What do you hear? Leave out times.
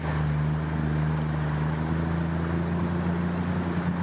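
Toyota LandCruiser 80 Series engine pulling steadily through a creek crossing, with water rushing and splashing around the wheels.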